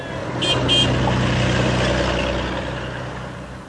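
Street traffic: a motor vehicle passes, its engine and tyre noise swelling over the first second and slowly fading away. Two short high chirps sound about a second in.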